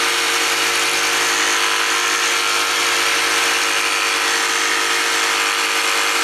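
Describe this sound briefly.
Rockwell BladeRunner X2 tabletop saw running steadily, its narrow T-shank jigsaw blade cutting through a wooden cutting board. A steady motor hum mixes with the high-pitched buzz of the blade in the wood.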